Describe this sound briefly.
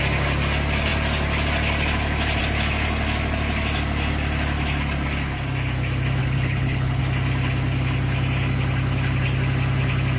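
Rural King RK25 compact tractor's diesel engine running steadily as the tractor drives off.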